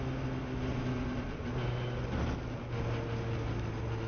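A 1969 Macon MR7 Formula Ford's 1600 cc Ford Kent four-cylinder engine, heard from the cockpit with wind rushing past, running at easy part throttle as the car slows on its cool-down lap. The engine note shifts in pitch a little past halfway.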